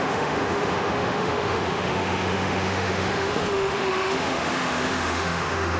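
Steady outdoor noise with the hum of vehicle engines running, a few low steady tones that shift now and then.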